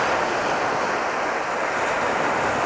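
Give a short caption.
Small Sea of Azov waves breaking and washing up a sandy shore, the surf swelling and fading in slow surges.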